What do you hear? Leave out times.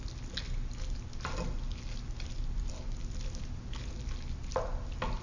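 Close-miked cooking sounds: utensils knocking and clinking against cookware over a steady low hum.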